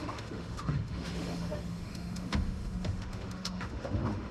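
Water lapping and splashing against a small fishing boat's hull, with scattered small splashes and clicks. A steady low hum runs under it and stops a little before the end.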